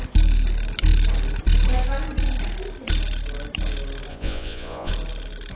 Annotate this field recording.
20.11.2008 12:20 kleine teezange mit erstaunlichem bass im nahfeld /, little tea nipper, great bass in nearfild listening